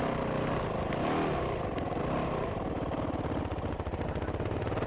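Yamaha YZ250F four-stroke single-cylinder dirt bike engine running under the rider, revving up and down in the first second or so and then pulling more steadily.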